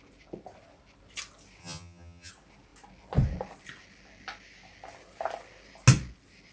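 Eating by hand: small wet chewing and finger smacks, with two dull knocks, about three and a half and six seconds in, as a pickle jar is handled on the table.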